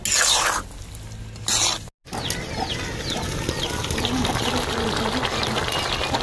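A long metal spatula scraping twice through fish curry in a large iron wok, then the curry simmering in the steaming wok over a wood fire: a steady crackly hiss with many tiny pops.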